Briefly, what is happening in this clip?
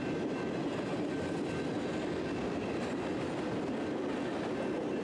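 Empty covered grain hopper cars of a freight train rolling past at speed: a loud, steady rumble and clatter of steel wheels on rail, with a faint steady high ring over it.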